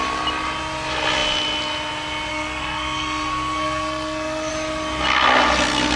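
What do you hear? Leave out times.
Protos Max V2 electric radio-controlled helicopter in flight. Its motor whine and rotor blade noise rise and fall in pitch as it manoeuvres.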